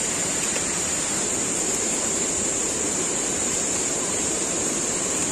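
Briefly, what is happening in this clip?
Steady forest ambience: an even rushing hiss with a continuous high-pitched insect drone over it, unchanging throughout.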